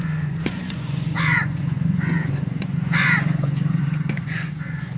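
A crow cawing repeatedly, a string of short harsh calls about a second apart, two of them loud, over a steady low hum.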